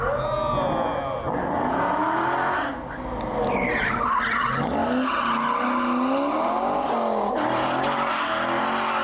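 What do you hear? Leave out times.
Chevrolet S-10 pickup with a Black Widow exhaust running an autocross course: the engine revs rise and fall again and again as it accelerates and brakes between cones, with tire squeal in the turns.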